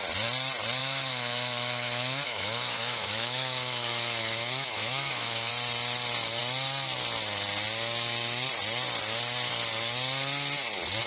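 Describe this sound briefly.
Engine-driven saw cutting through a log.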